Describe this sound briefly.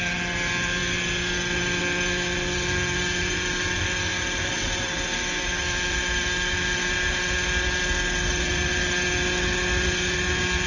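Hirobo Sceadu radio-controlled helicopter running steadily with its rotor turning as it taxis across the water surface.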